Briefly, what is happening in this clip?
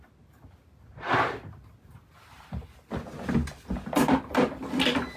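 Rummaging about: a string of separate knocks and clatters, like drawers and cupboard doors being opened and shut and things being moved, with short quiet gaps between them.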